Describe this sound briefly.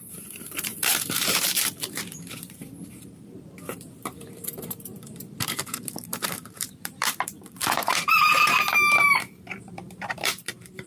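Scissors snipping through a thin clear plastic soda bottle, the plastic crackling and crinkling as it is cut and turned in the hands: many short, sharp snips and rustles.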